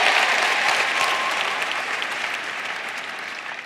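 Applause from a large arena audience, dying away gradually.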